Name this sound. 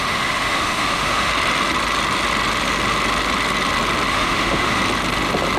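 movie camera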